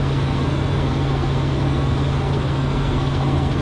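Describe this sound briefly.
Robinson R44 helicopter in cruise flight, heard from inside the cabin: a steady drone of engine and rotors with a strong low hum that does not change.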